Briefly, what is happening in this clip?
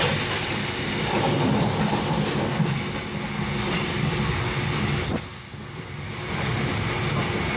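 Mugunghwa-ho passenger train running, heard from inside the coach: a steady rumble of wheels on rail with occasional clicks over rail joints.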